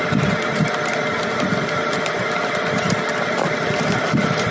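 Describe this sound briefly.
Scissors cutting through the tape and cardboard of a small shipping box, with scattered clicks, snips and small knocks of handling cardboard and a plastic mailer, over a steady background hum.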